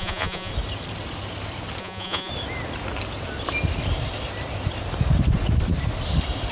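Marsh birds calling: scattered high chirps and short whistles, with a rising whistle about five seconds in. Footsteps on a gravel trail come through as low thumps that grow louder near the end.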